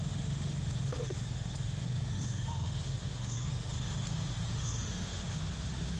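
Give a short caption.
Outdoor forest ambience.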